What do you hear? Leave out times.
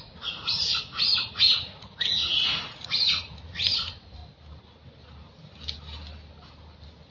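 Birds chirping.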